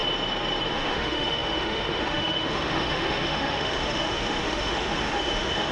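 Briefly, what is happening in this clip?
Metal lathe running while a shop-made boring bar cuts inside the bore of a turned metal hub: a steady machining noise with a constant high whine.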